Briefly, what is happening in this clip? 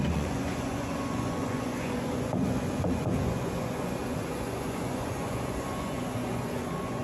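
Metal clunks from a Weiler E110 lathe being handled over a steady machine hum.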